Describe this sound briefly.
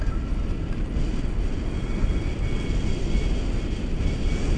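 Wind rushing over the microphone of a pole-mounted action camera on a tandem paraglider in flight, a steady low rumble.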